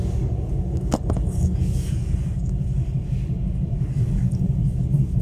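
Steady low rumble of an ESh1 (Stadler KISS double-deck) electric train heard from inside the passenger cabin as it runs along the track, with a single sharp click about half a second in.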